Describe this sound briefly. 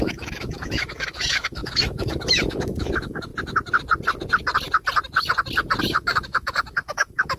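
Chukar partridges calling: long runs of rapid, repeated clucking notes in two spells, over a steady low rumble.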